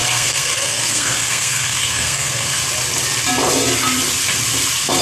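Chopped onions frying with a steady sizzle in hot oil in an aluminium pot, stirred with a metal spatula that gives a few light clinks against the pot.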